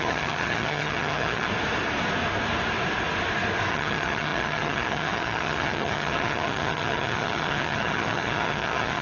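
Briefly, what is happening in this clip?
Passenger train running steadily along the track, a constant loud rail and wheel noise heard from on board.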